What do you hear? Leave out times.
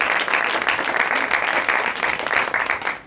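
Audience applauding.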